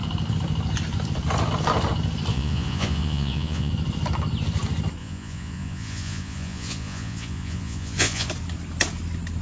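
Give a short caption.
Sugarcane being cut and handled: a scattering of sharp chopping knocks, about eight in all, with rustling of cane leaves between them.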